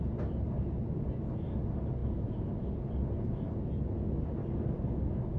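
Steady low rumble inside a train carriage as the train runs.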